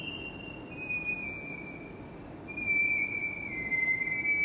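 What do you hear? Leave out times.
A person whistling a tune in several phrases of short held notes that step up and down in pitch. Some phrases open with a quick upward slide into the first note, and there are short pauses between phrases.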